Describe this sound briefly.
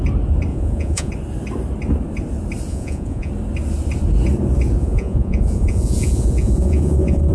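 Steady low rumble of a car's engine and tyres heard from inside the cabin.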